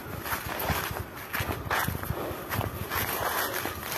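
Footsteps on dry leaf litter and through dry scrub, with uneven steps of about two a second and the rustle of brushed twigs and leaves.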